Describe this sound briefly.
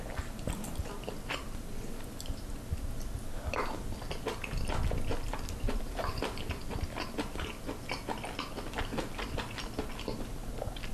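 Close-miked mouth sounds of eating braised kimchi, pork belly and rice: steady wet chewing with many small clicks and crunches.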